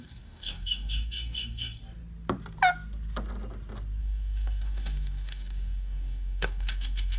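Indian ringneck parakeet chattering: a quick run of short chirps, a single downward-sliding call about three seconds in, and another brief run of chirps near the end. A couple of sharp taps sound between them, over a low steady hum.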